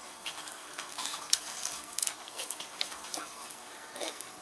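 Toddlers eating spaghetti with their fingers: small scattered clicks and mouth smacks, with a brief louder noise near the end.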